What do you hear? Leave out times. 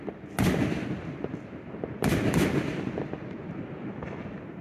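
Aerial fireworks shells bursting one after another: about eight loud booms, each trailing off in a long rumble.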